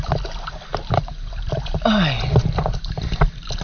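Shallow creek water splashing and sloshing close to the microphone, in many small irregular splashes. Just after halfway there is a short falling voice-like sound.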